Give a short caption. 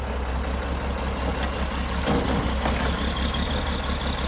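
McNeilus Autoreach automated side-loader garbage truck running at idle with a steady high hydraulic whine while its arm lifts and dumps a cart, with three sharp knocks of the arm and cart against the body.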